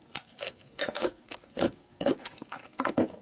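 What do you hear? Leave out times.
Thick white slime, freshly activated, being worked by hand: a rapid, irregular run of sticky pops, crackles and tearing sounds as it is kneaded and pulled apart.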